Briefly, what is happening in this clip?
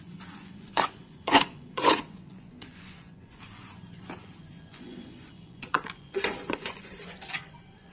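A plastic scoop scraping and knocking through wet sand and cement as the mortar is mixed by hand.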